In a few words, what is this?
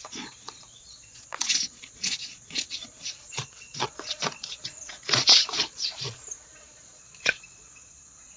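scraping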